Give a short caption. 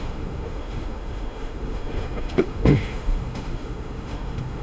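City street ambience.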